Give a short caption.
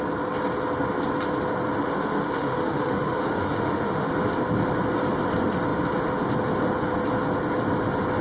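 Steady mechanical hum over a constant hiss, with no sudden cracks or rumbles.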